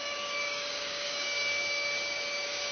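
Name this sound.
angle grinder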